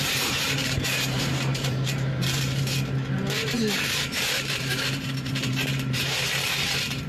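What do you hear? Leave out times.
Wrestlers landing and moving on a backyard trampoline: thumps on the mat with the metal springs creaking and jangling.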